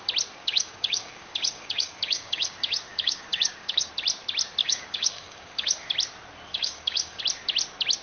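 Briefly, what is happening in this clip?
Bar-winged prinia (ciblek) calling.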